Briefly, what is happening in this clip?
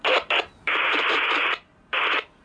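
Railroad scanner radio hissing and crackling in bursts of static as its squelch opens and closes.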